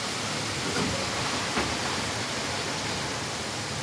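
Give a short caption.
Heavy rain pouring steadily onto paving, grass and leaves.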